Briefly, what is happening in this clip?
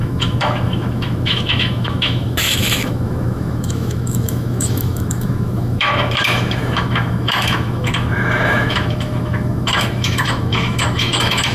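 Small metallic clicks and clinks of steel bolts being handled and hand-threaded into the corners of a steel lift frame, coming irregularly, some in quick clusters, over a steady low hum.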